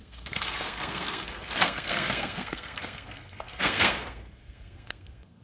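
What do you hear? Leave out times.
Large plastic dog-food bags crinkling and rustling as they are dragged and lifted off a shelf.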